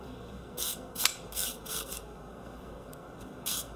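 A soft copper-bristle brush scrubbing out the inside of an espresso machine's E61 group head to clean it, in a few short scraping strokes with a sharp click about a second in. More rapid strokes start near the end.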